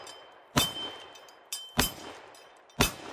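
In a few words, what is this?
revolver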